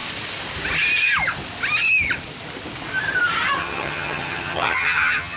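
Water pouring down over a water-park play tower and splashing steadily. Children's high-pitched shouts or squeals come through about a half, one and a half, two and a half and four and a half seconds in.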